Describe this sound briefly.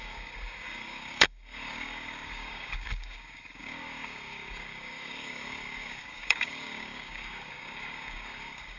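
Dirt bike engine running and revving up and down as it rides a woods trail, heard from the bike itself.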